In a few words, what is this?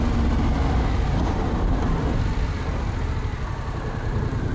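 motorcycle engine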